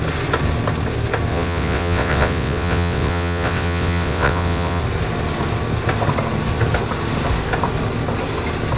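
Cat litter granules scratching, shifting and pattering inside a self-cleaning litter box, with scattered light irregular clicks over a steady low hum.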